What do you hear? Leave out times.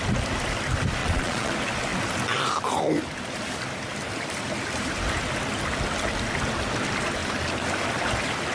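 Steady rushing hiss of a river stream.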